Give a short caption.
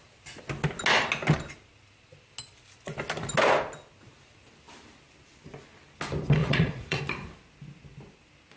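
Metal mower parts and a spanner knocking and clanking on a wooden workbench as a 1950s Ransomes Ace Mk.2 push reel mower is stripped: the drive wheel with its internal gear ring is pulled off its axle and a nut on the side plate is worked loose.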